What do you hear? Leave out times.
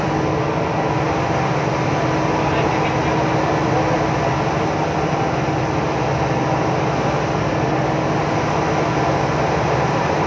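A crew boat's onboard machinery running with a steady, unbroken drone and a constant hum.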